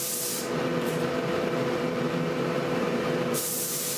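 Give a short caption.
A wood lathe and a dust collector come up to speed with a rising hum.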